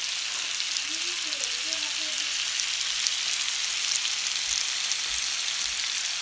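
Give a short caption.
Marinated chicken legs sizzling steadily in hot oil and butter in a cast-iron frying pan, with fine, dense crackling, as the first side sears undisturbed over a low-to-medium gas flame.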